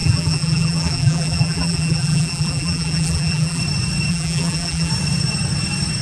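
Steady outdoor background: a low rumble with constant high-pitched whining tones above it, no distinct event.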